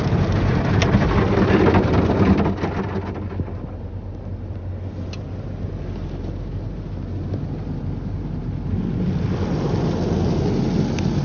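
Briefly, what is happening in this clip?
Tunnel car wash heard from inside the car: cloth brushes slapping and scrubbing across the glass and body, with water and foam spraying on, a dense rush full of short slaps.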